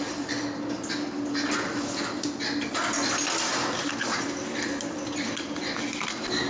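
Lift car running in its shaft, heard from on top of the car: a steady hum with scattered metallic clicks and clanks, the loudest a rattling clatter about halfway through.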